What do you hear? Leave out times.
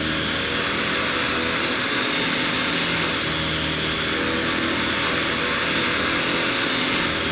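Canister vacuum cleaner running steadily while its floor head is pushed back and forth over carpet.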